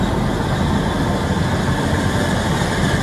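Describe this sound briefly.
Grand Central Class 180 diesel multiple unit running slowly into the platform.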